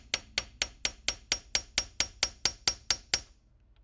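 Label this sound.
hammer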